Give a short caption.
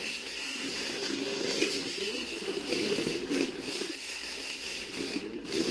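Tiny electric motor and gears of a Drift Package Nano RC drift car whirring as it drives, on its high speed setting.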